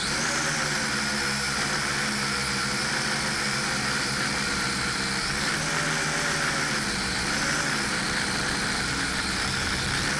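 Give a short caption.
LaTrax Alias quadcopter's motors and propellers buzzing loudly close to the microphone, the pitch wavering up and down as the throttle changes.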